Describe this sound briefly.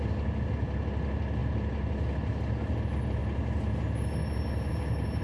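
Cummins ISL9 straight-six diesel of a NABI 40-SFW transit bus idling steadily, heard from inside the bus.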